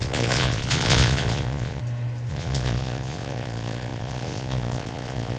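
Sectional garage door going up on an electric opener: a steady motor hum with the rollers clicking and rattling along the steel tracks, starting just after the beginning.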